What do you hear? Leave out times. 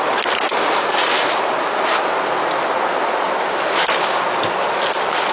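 Scattered clicks and scrapes from a climber moving along a steel via ferrata cable, the gear and the handheld camera knocking and rubbing, over a steady hiss.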